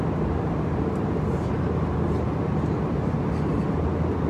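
Steady cabin noise of an Airbus A320 airliner in flight: an even, low rumble of engines and airflow around the fuselage.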